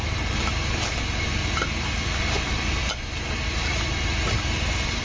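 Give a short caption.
Fried plantain slices and metal tongs clicking and clattering on a plate and paper towels as the slices are laid out.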